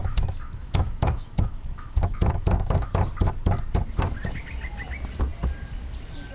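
Steel cleaver chopping a minced fish-paste mixture on a round wooden chopping block, in quick knocks about four a second. A little past halfway the chopping thins out and birds chirp.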